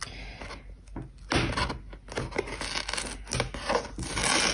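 Fingers scratching and picking at the edge of a sealed cardboard box, working at the seal with rustling and tearing. There is a sharp snap about one and a half seconds in and another near three and a half seconds.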